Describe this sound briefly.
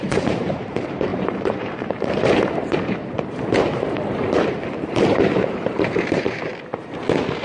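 Many fireworks and firecrackers going off all around: an irregular barrage of bangs and pops of varying loudness.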